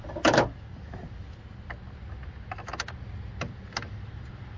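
The spring-loaded clamp of a jump starter's red jumper cable being clipped onto a truck battery's positive terminal. There is a louder knock about half a second in, then a run of short, sharp clicks of metal on metal, all over a steady low hum.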